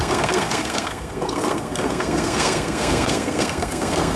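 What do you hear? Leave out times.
Heavy rain hitting a window and the house: a steady hiss with irregular taps and clicks of drops striking the glass.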